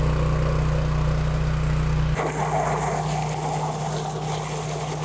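Pump running steadily while water and Orbeez gush out of the big discharge hose into the dump truck bed. A low machine hum is loudest at first; about two seconds in it drops back and the rush of water comes forward.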